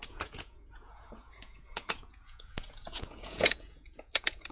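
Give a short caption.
Handling noise from a Sizzix hot glue gun and its plastic stand being moved about on a desktop while the gun's cord is plugged in: irregular clicks, knocks and rustling.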